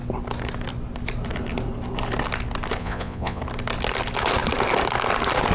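A thin plastic packaging bag crinkling as it is pulled open and handled. There are faint scattered rustles at first, then louder, busier crinkling over the last second and a half.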